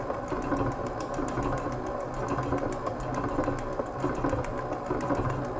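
Electric stand mixer running steadily at speed 3, beating cake batter: a constant motor hum with fast, light clicking.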